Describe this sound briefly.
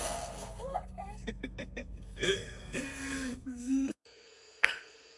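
A steady low hum with short, high cooing sounds from a baby that glide up and down.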